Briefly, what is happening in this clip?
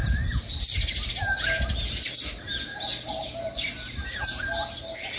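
Small birds chirping and calling in rapid, overlapping bursts, with a short repeated call note among them.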